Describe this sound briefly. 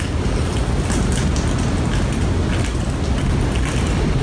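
Sausage stuffing: a steady soft crackle, like light rain, as ground venison is forced into the casing and the filled sausage is handled and coiled on the counter, with scattered light clicks.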